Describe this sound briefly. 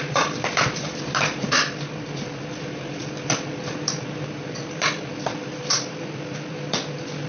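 Irregular light clicks and taps of hands working rice filling out of a metal bowl and pressing it into hollowed-out zucchini, over a steady low hum.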